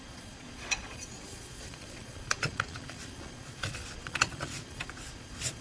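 Scattered, irregular light clicks and taps as gloved hands handle a metal aft closure and thread it onto a rocket motor case.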